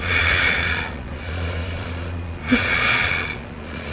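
A woman breathing audibly and slowly while holding a plank: two long breaths, each about a second, the second one starting nearly three seconds after the first.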